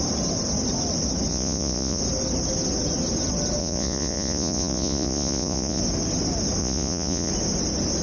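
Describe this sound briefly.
Steady insect chorus, an unbroken high chirring in two bands, over a low steady rumble.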